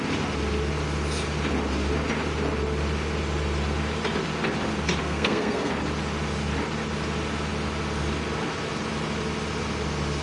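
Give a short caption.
Komatsu PC290LC-8 crawler excavator's diesel engine running under changing hydraulic load as the boom and bucket move, its low note rising and falling in steps, with a few sharp clunks.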